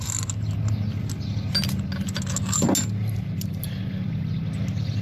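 Small steel tool pieces and a metal cylindrical case clinking in the hand as they are handled: a few sharp clinks, the loudest a little past two and a half seconds in. A steady low hum runs underneath.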